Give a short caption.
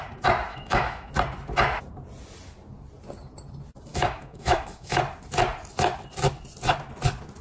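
Kitchen knife chopping a red chili and green onions on an end-grain wooden cutting board.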